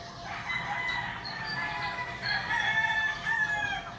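A rooster crowing, with drawn-out pitched calls that are loudest past the middle.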